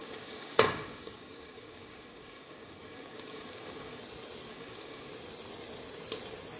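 Mutton liver sizzling steadily in a pot as cooking oil is poured onto it. Two sharp knocks, one about half a second in and one just before the end.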